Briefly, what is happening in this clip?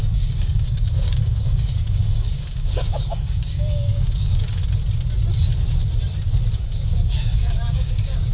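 Tour bus engine and road rumble heard from inside the passenger cabin, steady and loud, with people talking faintly.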